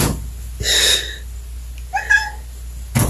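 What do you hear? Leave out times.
A cat leaping up and hanging from a lever door handle, the door and handle knocking and rattling in a run of sharp thumps, with a couple of short squeaky sounds.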